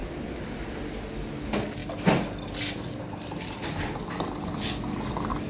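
A few light knocks and clinks, then hot water poured from an electric kettle into an enamel teapot, over a low steady hum.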